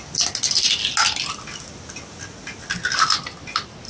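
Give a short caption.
Eggs being cracked into a bowl of cottage cheese: a few faint, scattered taps and crackles of the shells breaking and being pulled apart, with soft wet squishes as the eggs drop in.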